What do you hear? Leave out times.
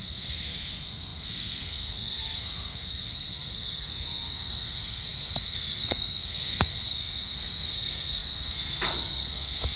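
Evening insect chorus: crickets trilling in a steady, high-pitched drone.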